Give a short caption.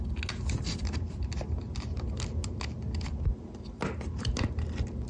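Small plastic and metal parts of a 1963 Tri-Ang Davy Crockett model locomotive clicking and tapping as they are fitted back together by hand.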